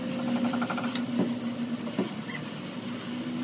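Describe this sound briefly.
Oxy-fuel cutting torch hissing steadily as its flame and oxygen jet cut through thick steel plate.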